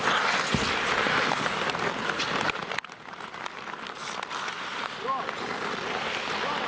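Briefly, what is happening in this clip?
Ice hockey play on an outdoor rink: players shouting and calling out over the scrape of skates on the ice, with a couple of sharp knocks from sticks and puck.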